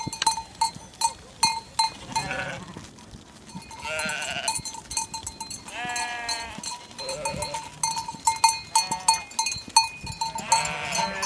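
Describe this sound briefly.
A large flock of sheep on the move: many hooves clicking on the road, with a bell ringing steadily among them.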